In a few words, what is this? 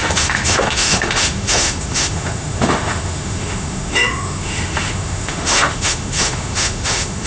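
spray can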